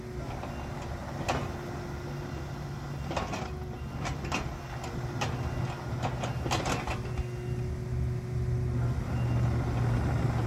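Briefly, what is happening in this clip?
2016 Takeuchi TB260 mini excavator's 2.0 L four-cylinder turbo diesel running under hydraulic load.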